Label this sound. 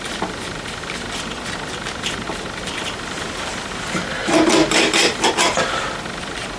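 palette knife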